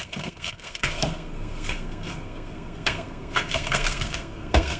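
Silicone spatula stirring and scraping a soft butter, sugar and egg mixture around a glass mixing bowl, in irregular wet scraping strokes.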